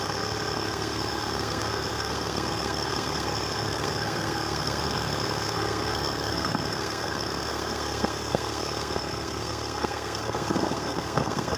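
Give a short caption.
Motorcycle engine running steadily at cruising speed, with road noise, while riding along.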